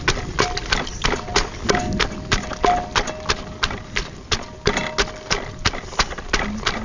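Wooden pestle pounding garlic cloves and red chilies in a clay mortar, a steady run of dull knocks about three a second.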